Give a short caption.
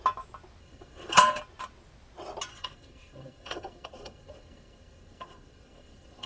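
Hand tools clinking and tapping against the metal of a snowblower's frame as it is worked on: irregular clicks and clinks.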